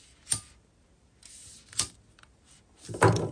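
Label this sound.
sewing machine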